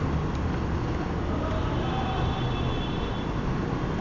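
Steady low rumble and hiss of background noise, with no speech and no distinct events.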